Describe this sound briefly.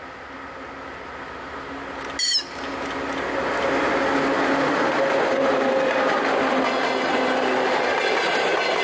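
TEP70 diesel locomotive's engine running with a steady note as it approaches and passes.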